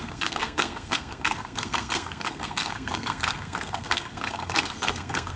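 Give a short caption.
Flamenco footwork (zapateado): many dancers' heeled shoes striking the pavement together in a rapid, steady stream of sharp taps.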